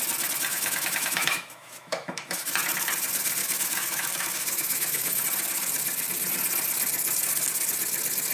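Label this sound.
orbital sander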